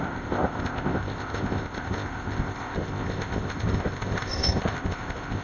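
Wind rushing over the microphone of a road bike's handlebar camera at about 42 km/h, with road noise from the tyres. A brief high beep sounds about four and a half seconds in.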